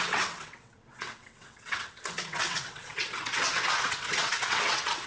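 Dry wood shavings rustling and crackling as they are scooped by hand out of a plastic bag into a bowl, the bag crinkling along with them; a short pause about half a second in, then steady rustling.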